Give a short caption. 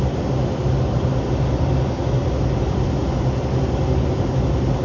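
Steady drone of a semi-truck's diesel engine with tyre and road noise, heard from inside the cab while cruising at an even speed.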